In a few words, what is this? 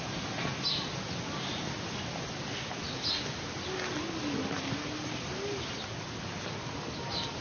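bird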